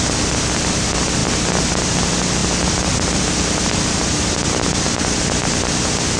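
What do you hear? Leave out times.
Steady hiss with a faint low hum and scattered small clicks and crackles: the noise floor of a videotape transfer carrying no recorded sound.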